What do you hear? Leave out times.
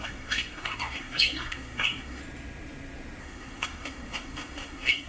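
Budgerigar warbling.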